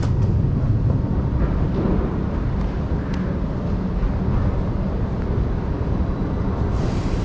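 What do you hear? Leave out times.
Metro train heard from inside the car.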